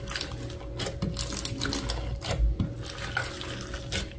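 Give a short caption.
Slime being squeezed, stretched and pressed by hand, making irregular sticky clicks, crackles and small air-bubble pops.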